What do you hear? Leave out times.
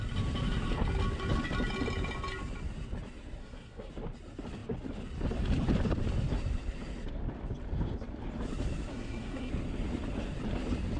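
Hardtail mountain bike ridden fast down a rough dirt trail: constant wind rush over the camera and a rattling rumble of tyres, frame and drivetrain over the bumps.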